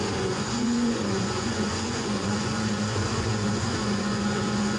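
Countertop blender running, blending a fruit-and-milk shake, its motor hum wavering slightly in pitch.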